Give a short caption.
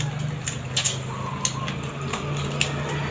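A person gnawing and sucking on a boiled chicken foot, with wet mouth clicks and smacks scattered through, over a steady low hum.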